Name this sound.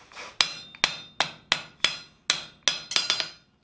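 hammer on anvil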